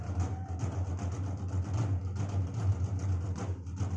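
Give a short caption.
Barrel drums struck with drumsticks by several drummers in a quick rhythm, over a steady heavy low hum.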